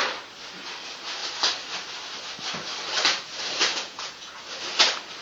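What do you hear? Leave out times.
Black plastic bags crinkling and rustling in irregular sharp crackles as two whippets tear and pull at them.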